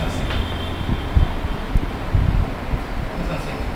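Chalk knocking and scraping on a blackboard as a line of figures is written, with a few dull knocks over a steady low rumble.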